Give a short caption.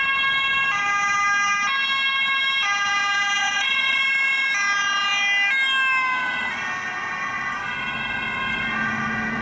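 Ambulance helicopter, an Airbus H145, flying low with steady rotor and turbine noise.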